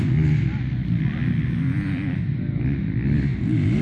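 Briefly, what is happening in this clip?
Enduro motorcycles racing past one after another on a dirt track, their engines revving up and down in pitch through the turns and gear changes, getting louder as each bike passes close.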